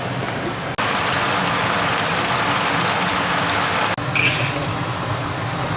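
Cola chicken wings simmering and sizzling in a frying pan as the sauce reduces. The sizzling jumps louder about half a second in and drops back suddenly about three and a half seconds in. Just after the drop comes a brief clink of a serving spoon against the dish.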